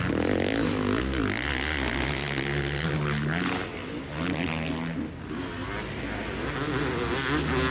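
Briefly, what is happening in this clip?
Motocross bike engines running hard on the track, their pitch climbing and dropping over and over as the riders work the throttle through the turns and jumps.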